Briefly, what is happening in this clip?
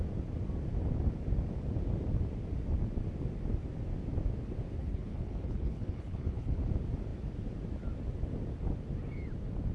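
Ocean surf and wind recorded through the Hooke Verse binaural headset microphones, worn without wind protection: a heavy, gusting rumble of wind buffeting the mics over the wash of the waves.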